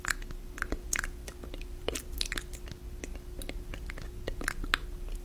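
Close-microphone ASMR trigger sounds: irregular, crisp clicks and crackles, several a second, over a faint steady hum.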